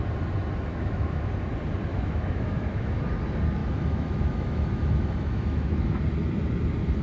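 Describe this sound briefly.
Steady rumble and hiss inside the cockpit of a Boeing 747-400 freighter taxiing on the ground after landing.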